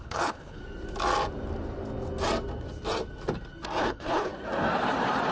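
A series of short scraping noises, five or six of them about a second apart. Studio audience laughter starts near the end.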